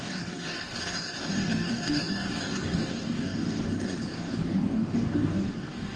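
Sportfishing boat's engine running steadily while trolling, mixed with wind and water noise.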